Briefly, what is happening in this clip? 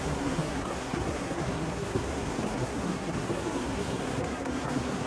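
Surf from a rough, choppy sea breaking and washing onto a beach: a continuous, even rush of water with no single crash standing out.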